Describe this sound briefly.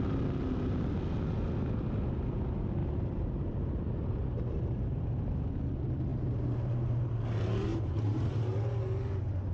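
305 sprint car's V8 engine under racing load, heard from a camera mounted in the cockpit. The engine note rises and falls continuously as the driver gets on and off the throttle around the oval.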